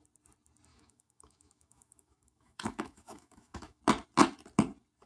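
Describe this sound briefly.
A cat's paw and a pen scratching and scuffing against a fabric sofa cushion, in quick strokes that come in three bursts.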